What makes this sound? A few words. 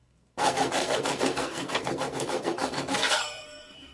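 saw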